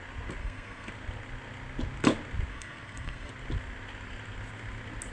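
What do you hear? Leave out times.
Handling noise of a Xiaomi Redmi Note 7 smartphone.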